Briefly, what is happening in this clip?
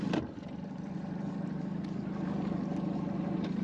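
A boat's motor running steadily under way, a constant low hum.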